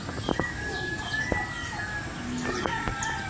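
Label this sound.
rooster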